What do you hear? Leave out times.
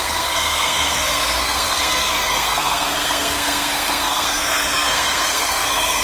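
A 2000-watt electric heat gun blowing steadily: an even rushing hiss with a faint low hum under it, heating an aluminium scooter crankcase half so the chilled crank bearing will drop into its bore.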